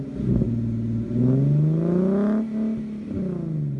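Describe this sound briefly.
Infiniti G37's 3.7-litre V6 breathing through a Manzo axle-back exhaust and Z1 high-flow cats, revved with the car standing: a quick blip.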